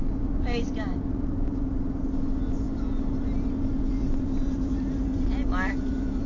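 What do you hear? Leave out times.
Steady road and engine noise inside a moving car's cabin: a loud, constant low rumble with an even hum.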